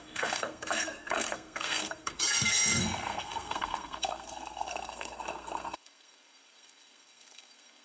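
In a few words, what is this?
mug and kettle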